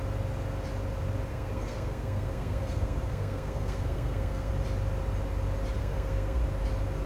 ambience in the help desk room half an hour before working hours. no one has arrived yet. a sound blend of a few working computers, water cooler thermostat, air conditioning, idling printer, street traffic, wall clock and sparse sounds coming form another room.
18 July 2013, ~08:00